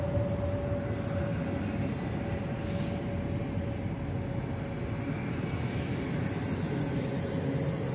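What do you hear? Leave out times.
EP09 electric locomotive pulling a passenger train out of the station.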